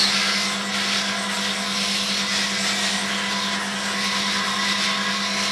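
Corded electric shaver buzzing steadily as it runs over skin.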